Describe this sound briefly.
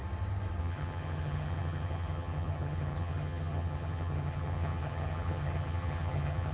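Four EMD diesel-electric road locomotives (GP39-2s and a GP40) rumbling steadily, growing louder as the freight train approaches across a wooden trestle. A few short high chirps sound now and then over the rumble.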